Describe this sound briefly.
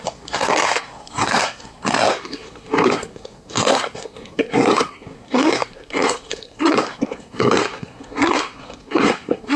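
Close-miked chewing of crumbly green food chunks.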